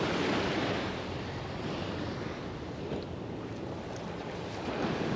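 Surf washing in steadily below a rocky shore, with some wind on the microphone.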